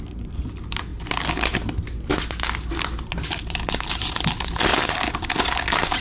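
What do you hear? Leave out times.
Trading-card fat pack wrappers being torn open and crinkled by hand: a dense, uneven crackle of tearing and crumpling wrapper.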